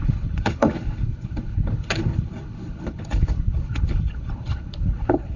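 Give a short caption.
Wind rumbling on the microphone and water lapping at a small wooden boat, with scattered sharp knocks and clicks as a fishing rod and landing net are handled on board.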